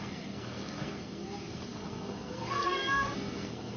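A faint short high-pitched call, a little under a second long, about three seconds in, over a low steady background hum.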